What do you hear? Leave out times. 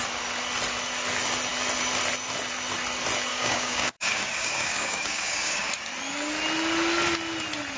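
Electric hand mixer running at a steady speed, its beaters whisking eggs and sugar in a glass bowl.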